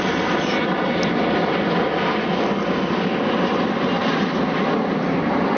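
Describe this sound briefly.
Steady engine drone.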